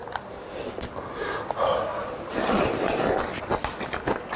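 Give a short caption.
A person slurping hot seafood ramen broth from a bowl.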